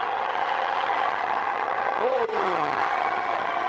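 Studio audience applauding steadily, with a few voices calling out over the clapping.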